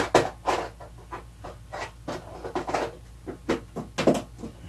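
Light clicks, taps and rustles of hands rummaging in a small clear plastic parts case, picking out a spare O-ring. The clicks come in scattered clusters with short quiet gaps.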